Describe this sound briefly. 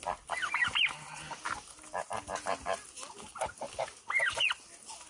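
A flock of young turkey poults calling as they feed.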